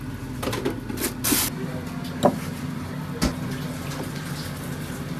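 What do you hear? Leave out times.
Kitchen handling noises: scattered knocks and clatters and a few short rustles.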